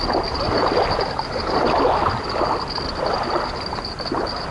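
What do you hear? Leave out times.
Small waves lapping and washing on a sandy lake shore, in soft uneven swells, with a thin steady high-pitched whine behind them.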